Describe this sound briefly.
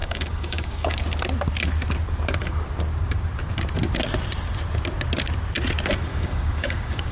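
Fallow deer bucks' antlers clashing and clattering as they lock and push in a rutting fight, many sharp irregular clicks coming in quick clusters.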